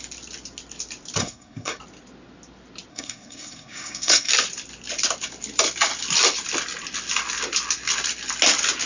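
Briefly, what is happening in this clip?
Foil wrapper of a trading-card pack being torn open and crinkled by hand. Scattered soft clicks and taps of cards being handled come first.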